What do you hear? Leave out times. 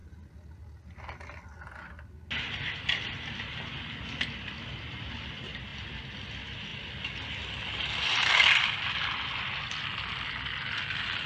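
Battery-powered motorized Thomas & Friends toy trains whirring steadily as they run along plastic track, with a few light clicks.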